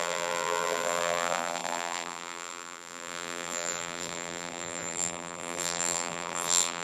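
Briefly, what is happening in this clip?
Small jet turbines of a JB10 personal jetpack running loud and steady as it flies past and hovers down to land.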